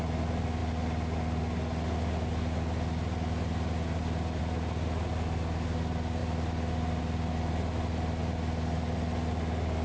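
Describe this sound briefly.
Piper Cub light aircraft's piston engine and propeller, heard from inside the cabin, droning steadily in level cruise flight.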